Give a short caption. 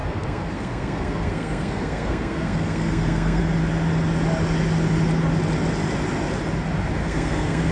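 City street traffic noise: a steady wash of passing cars with a low rumble, and a steady low hum that fades in and out several times.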